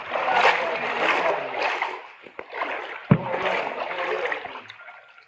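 Floodwater sloshing and splashing around legs wading through it, in two long surges, with one sharp knock about three seconds in.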